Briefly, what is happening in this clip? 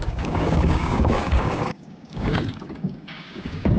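A kayak being paddled through shallow water: paddle strokes splashing.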